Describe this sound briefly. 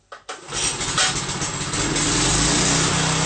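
A homemade bandsaw sawmill's small 8.5 hp engine is cranked in a few short attempts.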